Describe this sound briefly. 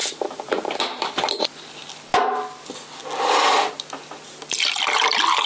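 Kitchen sink work: short knocks and clatter.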